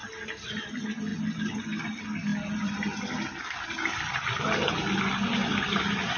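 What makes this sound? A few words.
water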